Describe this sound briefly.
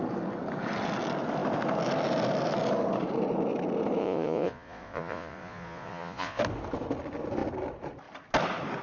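Skateboard wheels rolling over rough street pavement, the rolling noise changing abruptly a few times, with sharp board pops and landing knocks from tricks.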